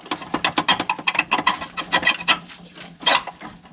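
Irregular metallic clicks and rattles of a hand driver working the Torx bolts of a Polaris RZR XP Turbo's inner clutch cover, with a louder clack about three seconds in.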